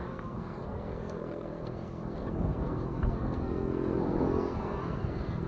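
Wind and road rumble on an action camera's microphone during a bicycle ride, with a motor engine swelling and fading about four seconds in.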